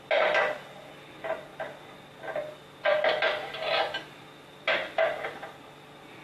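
Steel kitchen vessels and utensils being handled on a gas stovetop: a string of sharp metallic knocks and clinks, some singly and some in quick clusters.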